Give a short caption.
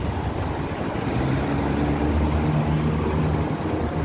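Road traffic on a multi-lane boulevard: a steady rush of passing cars, with the engine hum of individual vehicles swelling and fading several times.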